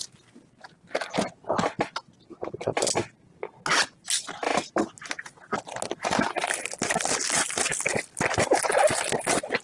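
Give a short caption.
Cardboard trading-card mini-box and its packs being handled and opened: irregular scraping, crunching and tearing of cardboard and wrappers, with a few sharp clicks.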